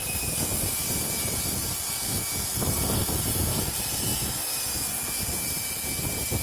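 Metabo sliding mitre saw running and cutting through a thick wooden beam: a steady high-pitched motor whine with the hiss of the blade, starting abruptly.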